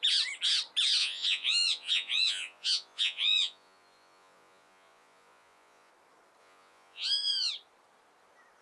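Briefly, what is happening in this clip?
Great kiskadee (bem-te-vi) calling in runs of fast, repeated notes, each rising and falling in pitch.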